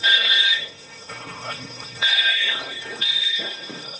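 Building fire alarm horn sounding for a fire drill, in half-second blasts: one just after the start, then after a pause two more a second apart, the last cut short. The blasts come in threes with a longer gap between groups, the evacuation pattern.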